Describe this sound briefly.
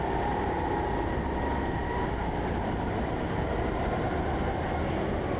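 Go-kart motor heard from on board at racing speed, its pitch rising and falling over and over as the kart speeds up and slows.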